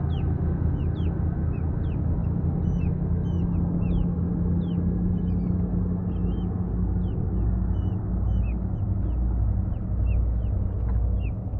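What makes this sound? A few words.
birds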